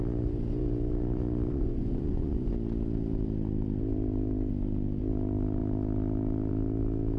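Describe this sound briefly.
Yamaha R15M's 155 cc single-cylinder engine running through an aftermarket SC Project exhaust while riding, its note rising and falling slowly with the revs.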